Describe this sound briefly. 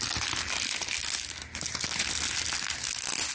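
Thin clear plastic packet being crinkled and torn open by hand.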